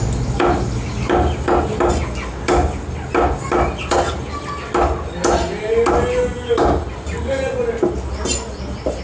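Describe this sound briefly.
Butcher's cleaver chopping raw chicken on a wooden log chopping block: sharp thuds of the blade going through meat and bone into the wood.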